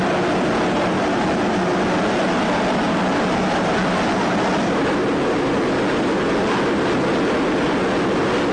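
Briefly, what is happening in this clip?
Propane gas burners firing with a loud, steady rush, carrying a few faint steady hum tones.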